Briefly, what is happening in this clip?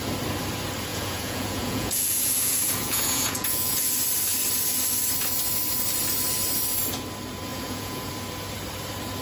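Kajiseki yarn-package machine running with a steady motor hum and a faint steady tone.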